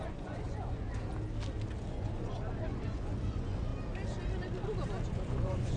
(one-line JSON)
{"title": "Island Hvar, helicopters above Stari Grad - low flight", "date": "1996-08-28 11:02:00", "description": "poeple in the street and cafes, crickets, helicopters", "latitude": "43.18", "longitude": "16.60", "altitude": "3", "timezone": "Europe/Zagreb"}